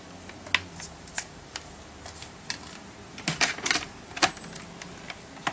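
Light, scattered clicks and taps of small objects being handled on a workbench, with a quick run of several clicks a little under three and a half seconds in.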